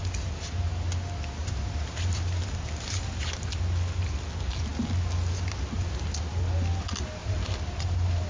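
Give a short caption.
Boiled mud crab shells and claws being cracked and picked apart by hand: scattered sharp cracks and clicks, with crinkling of the food wrapping. A steady low rumble runs underneath and is the loudest sound.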